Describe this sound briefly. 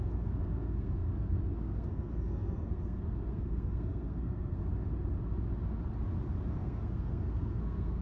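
Car driving along a road: steady low rumble of the engine and tyres on the road surface.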